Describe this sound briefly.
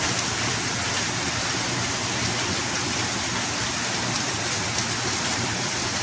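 Steady rain falling on a street and wet pavement, an even hiss.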